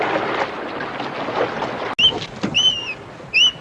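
Sea and ship ambience, then, after an abrupt cut about halfway through, a bird's short whistled chirps: three quick notes that arch up and down, repeating at intervals.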